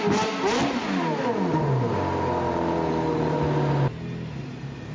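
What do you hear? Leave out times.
Ferrari 430 Scuderia's 4.3-litre flat-plane V8 revving and accelerating hard, its pitch climbing and dropping again and again through gear changes.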